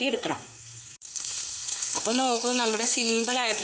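Cooked macaroni frying in oil in a pan: a steady sizzle that starts after a sudden click about a second in.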